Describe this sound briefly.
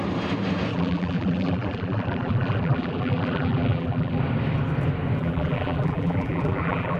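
Boeing 737-800's CFM56 turbofan engines at takeoff power.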